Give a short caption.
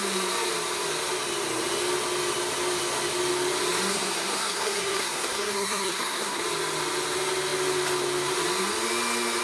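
K-Tec Champ HP countertop blender running at full power, blending a thick green smoothie of avocado, cucumber, greens, fruit, yogurt and water in an Alterna aftermarket jar.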